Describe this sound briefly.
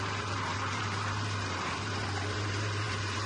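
Countertop blender running, puréeing cooked beans into a smooth paste.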